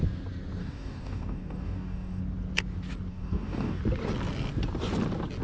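Wind rumbling on the microphone of a kayak on open water, with water lapping at the hull and a low steady hum underneath. One sharp click comes about two and a half seconds in.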